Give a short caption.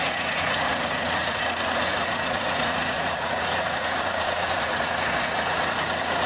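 Truck-mounted borewell drilling rig running while drilling a well.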